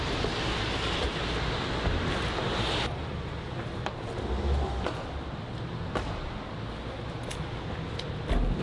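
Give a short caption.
Steady hiss of road traffic, with scattered sharp taps of a freerunner's shoes landing and pushing off on brick paving and concrete.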